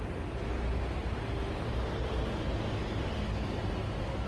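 Metro train running: a steady low rumble with an even hiss over it.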